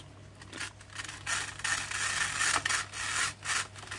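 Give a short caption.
Seat belt webbing being handled: the fabric strap rubbing and sliding through the hands and the retractor, with irregular scratchy handling noises and a couple of longer rubbing stretches.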